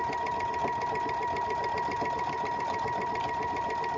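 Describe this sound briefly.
Domestic electric sewing machine running continuously at a steady speed, sewing rows of topstitching through a folded fleece flange, with a steady whine.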